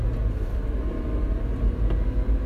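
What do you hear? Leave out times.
A Jeep driven slowly over rough dirt tracks and slopes: the engine runs with a low rumble and its pitch rises and falls with the throttle. Scattered knocks and rattles come from the body as it goes over the ruts.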